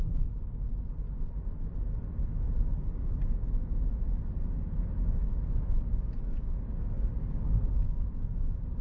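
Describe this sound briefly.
Classic car's engine and tyre noise heard from inside the cabin while driving, a steady low rumble.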